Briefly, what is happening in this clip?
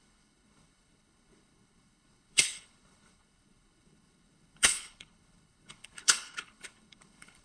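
Three sharp plastic clicks from a toy die-cast rocket-launcher truck as its launcher tubes are tilted up and back down, with faint handling ticks in between.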